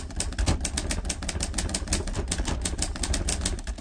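Sound-design effect of rapid, evenly spaced clicking, about ten clicks a second, like fast typewriter keys, over a steady deep bass drone.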